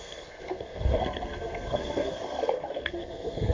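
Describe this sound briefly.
Water sloshing and gurgling around a camera held at and below the water surface, in irregular surges and gushes.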